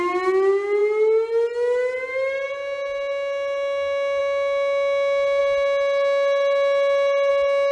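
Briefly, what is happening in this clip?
Pole-mounted nuclear power plant warning siren sounding its weekly test.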